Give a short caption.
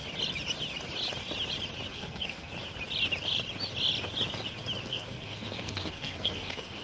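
A crowded flock of young chicks peeping continuously, many short, high, falling cheeps overlapping at once.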